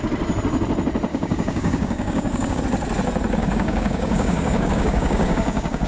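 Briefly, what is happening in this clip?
Helicopter at full rotor speed.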